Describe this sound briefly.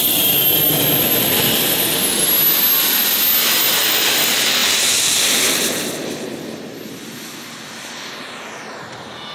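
JetCat P220-RXi model jet turbine running with a high whine over a rumble during a takeoff run.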